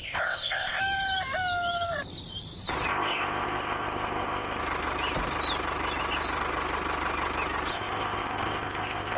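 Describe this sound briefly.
A rooster crows over chirping birds.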